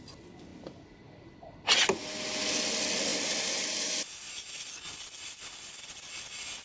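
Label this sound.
bandsaw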